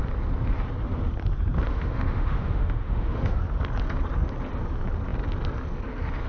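Mountain bike riding fast over a gravel trail: steady wind rumble on the microphone with tyres crunching on gravel and the bike rattling, with many small clicks and knocks scattered throughout.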